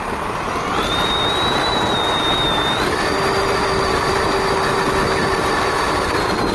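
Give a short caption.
Electric motor and gear train of an Axial SCX10 Deadbolt RC crawler whining as it drives, heard close up from a camera mounted on the truck.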